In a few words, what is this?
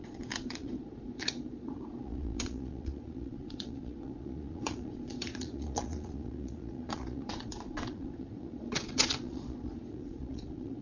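spatula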